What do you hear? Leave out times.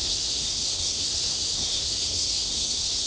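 A steady, high-pitched chorus of summer insects, continuous and unbroken.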